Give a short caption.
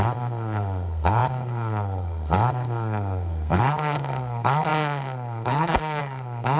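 K24A-swapped Acura RSX Type-S with a K-Tuned 4-2-1 header (cat delete) and K-Tuned oval muffler, parked and free-revved.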